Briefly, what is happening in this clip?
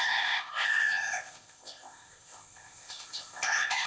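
Gamecock roosters crowing.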